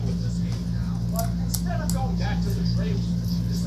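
A steady low hum with faint voices in the background, and a few faint small clicks as a tiny screw is turned by hand into a plastic SSD enclosure.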